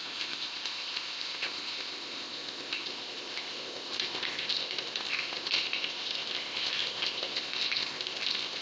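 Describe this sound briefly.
Diamond-shaped pieces of makrout dough deep-frying in hot oil in a pan, turned with a fork.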